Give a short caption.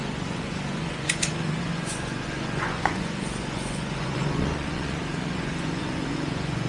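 A steady low machine hum running in the background.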